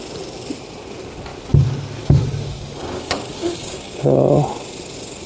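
A 6.5 Creedmoor precision rifle built on a Howa 1500 heavy-barreled action fires once, about one and a half seconds in. A second sharp crack of about the same loudness follows half a second later.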